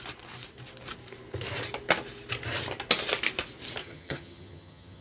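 Dollar bills and the plastic pockets of a ring binder being handled: soft rustling and crinkling with light taps, busiest in the middle and dying down near the end.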